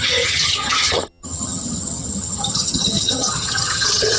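Boiled, cooled milk being poured from a steel bowl into a plastic baby feeding bottle, a steady liquid pouring sound, after a few short clinks of a spoon against the steel bowl at the start.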